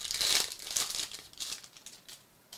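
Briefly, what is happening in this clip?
Shiny foil wrapper of a Panini Prizm football card pack being torn open and crinkled by hand.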